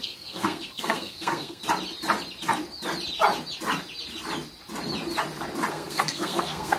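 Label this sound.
hand milking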